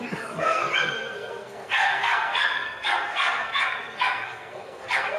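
A small dog barking in a quick run of sharp, high-pitched barks, a few at first and then about half a dozen close together.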